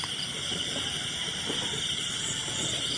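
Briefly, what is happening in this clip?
Night insect chorus: crickets chirping steadily and high-pitched.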